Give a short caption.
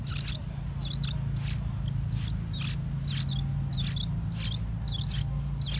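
Yellow-vented bulbul chicks begging at the nest.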